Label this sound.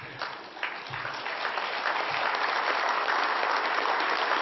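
audience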